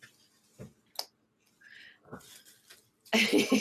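A few faint clicks and small mouth sounds, then a woman laughs loudly in quick choppy bursts starting about three seconds in.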